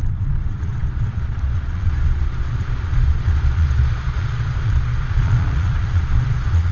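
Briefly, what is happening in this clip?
Car engine revving up and down again and again as the car slides on ice, heard from a camera mounted outside the car, under a heavy steady low rumble.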